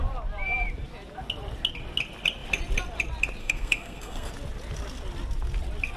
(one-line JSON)
{"title": "2. Peso da Regua, Lamego, Portugal. 23.06.2009 (the Porto wine way)", "latitude": "41.16", "longitude": "-7.79", "altitude": "58", "timezone": "Europe/Berlin"}